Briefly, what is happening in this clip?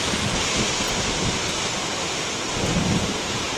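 Heavy storm surf breaking on rocks.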